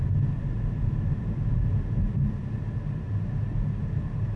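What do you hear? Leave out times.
Car driving at steady speed, heard inside the cabin: a low rumble of road and engine noise that swells and eases a little, with a faint steady whine above it.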